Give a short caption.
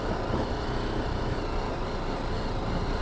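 A BMW G 310 GS's single-cylinder engine running steadily as the bike climbs a steep, rough dirt track, its note mixed with a constant rumble and rush of noise.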